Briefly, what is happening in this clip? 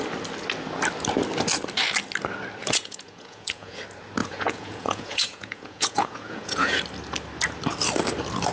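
Close-up sounds of a person eating fried chicken and rice by hand: irregular chewing and biting, one short sound after another.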